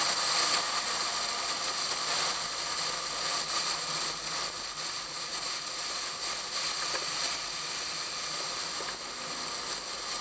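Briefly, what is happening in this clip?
Wind rushing over a hood-mounted camera in a waterproof case on a car at track speed, a steady loud hiss that drowns out the car's engine.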